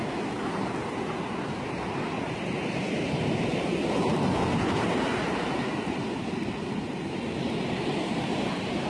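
Ocean surf washing onto a sandy beach, one wave swelling and breaking about halfway through.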